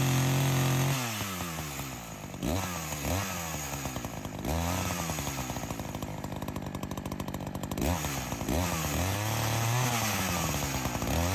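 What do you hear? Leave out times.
Echo CS-590 two-stroke chainsaw, brand new and being broken in, cutting log rounds. It runs at steady high revs.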